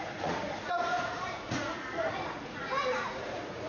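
Several voices shouting and calling over one another, with a few short sharp knocks, the loudest about a second in.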